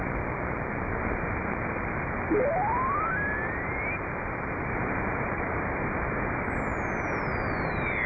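Shortwave receiver in SSB mode hissing with band noise between transmissions. About two and a half seconds in, a carrier's whistle rises steeply in pitch, and near the end another whistle falls in pitch.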